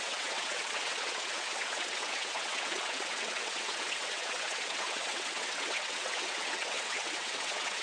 Ulm, Germany - Fountain near Ulmer Münster
one of the many fountains around the Münster
4 July 2009, ~14:00